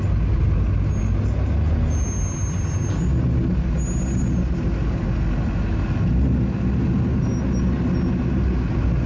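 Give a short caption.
Cars and pickup trucks rolling slowly past with their engines running: a steady low engine rumble.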